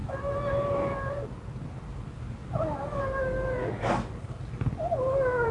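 A kitten meowing three times, each meow about a second long, the last one wavering and then falling in pitch. A short click comes between the second and third meow.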